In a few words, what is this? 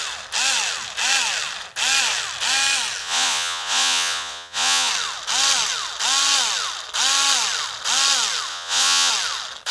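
cordless drill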